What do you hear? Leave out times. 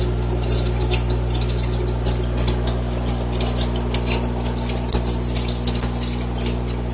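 Aquarium running quietly: a steady low hum under a constant fine fizz of water.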